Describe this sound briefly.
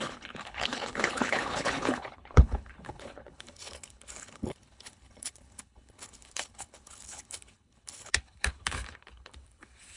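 Thin plastic packaging crinkling and tearing in long stretches as a plastic-wrapped wrap and a bubble tea straw are unwrapped.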